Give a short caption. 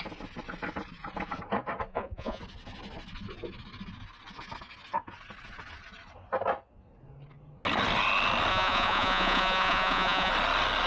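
Sandpaper on a block rubbed back and forth over the case's plastic parts in irregular strokes, scuffing the gloss finish so paint will stick.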